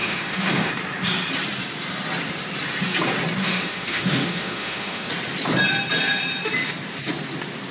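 500 W fiber laser cutting machine cutting 1 mm mild steel sheet: a steady hiss from the cutting head, broken about once a second by short, sharp blasts of hiss as the beam cuts and pierces.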